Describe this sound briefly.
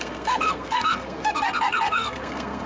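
Squeaky plush dog toy squeezed by hand.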